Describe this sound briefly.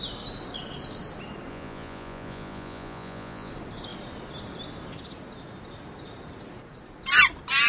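Monkeys calling.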